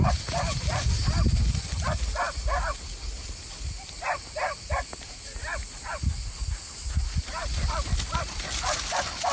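A dog barking at a distance in quick runs of short barks, over a steady high-pitched hiss. Wind buffets the microphone at the very start.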